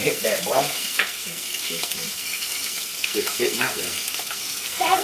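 Food sizzling steadily in a frying pan on a stovetop, with a few light knocks.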